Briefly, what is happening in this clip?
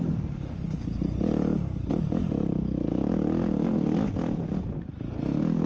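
Yamaha dirt bike's engine being ridden hard, revving up and falling back repeatedly, with brief drops in throttle several times along the way.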